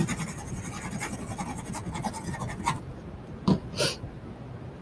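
Fine, rapid scratchy rubbing of a liquid glue bottle's tip across paper as glue is spread on a card, for about three seconds. Then a single sharp click and a brief rustle about three and a half seconds in.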